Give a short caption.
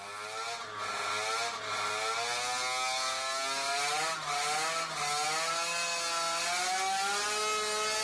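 Turbocharged 50cc Minarelli AM6 two-stroke engine running on a dyno test, its revs rising and falling again and again.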